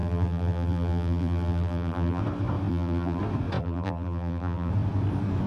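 XCMG XE215C hydraulic excavator's diesel engine running with a steady low drone while it digs. Two sharp knocks, a fraction of a second apart, about three and a half seconds in.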